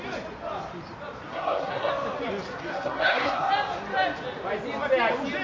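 Shouted calls from players and coaches during a football match, several male voices overlapping, growing busier from about one and a half seconds in.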